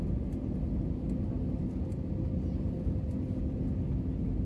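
Jet airliner cabin noise on final approach: a steady low rumble of the engines and rushing air, heard inside the cabin, with a faint steady hum through most of it.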